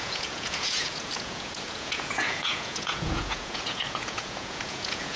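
A domestic cat eating tinned tuna from a bowl: irregular chewing and mouth clicks, with a dull low bump about three seconds in.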